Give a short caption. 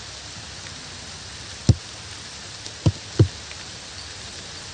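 Steady rain falling, an even hiss, with louder single drops plopping a dozen or more times at irregular intervals.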